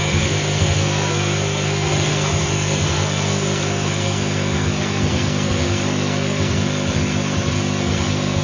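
Aquarium aeration running: a steady mechanical hum with bubbling water underneath.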